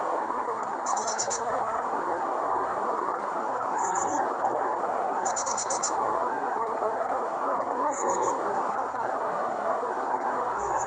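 Blue tit singing: short groups of very high, thin notes alternating with quick trills, repeated every two to three seconds. Underneath runs a steady, louder background hiss.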